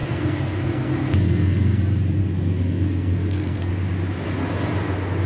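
An engine running steadily, a low drone that grows louder about one and a half seconds in.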